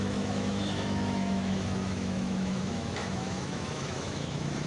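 Motorcycle engines idling in a stopped traffic jam: a steady low hum with street noise.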